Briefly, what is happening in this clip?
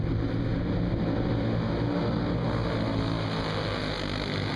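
A pack of dirt-oval racing go-karts with Briggs & Stratton Animal single-cylinder four-stroke engines running at race speed. Several engine notes overlap and shift in pitch as the karts go around the track.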